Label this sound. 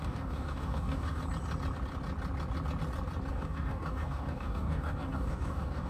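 boat motor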